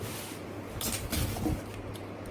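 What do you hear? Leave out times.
Plastic packaging crinkling and rustling, with light knocks of parts being handled while a pressure washer and its coiled hose are unpacked from a cardboard box.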